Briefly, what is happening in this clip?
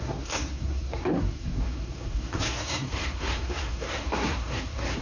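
A couple of sharp knocks.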